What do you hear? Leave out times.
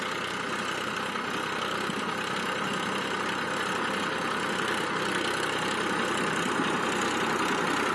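Massey Ferguson 1035 tractor's three-cylinder diesel engine running steadily under load while it pulls a disc plough through dry soil, growing gradually louder.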